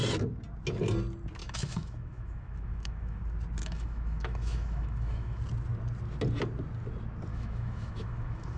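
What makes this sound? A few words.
power drill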